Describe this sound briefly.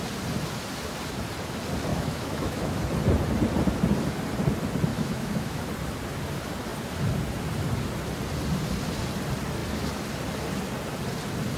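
Steady rain with rolling thunder. The rumbles swell several times.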